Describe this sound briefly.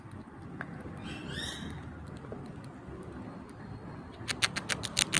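A squirrel gnawing at a hard lollipop.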